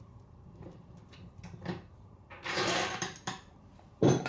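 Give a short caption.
A steel press tool being taken apart by hand: metal parts clinking and knocking together.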